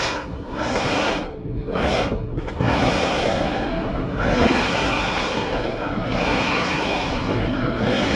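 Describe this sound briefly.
A small electric motor running in repeated bursts, switched on and off many times, its pitch rising and falling as it runs.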